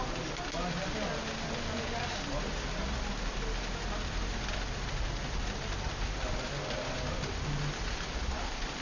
Ambiance - Axat, France - field recording - country
Recorded with a Zoom H4n. Quiet atmosphere in this country side place. Beauty of the rain, the moon and spoken words far away...
11 June 2014, 23:58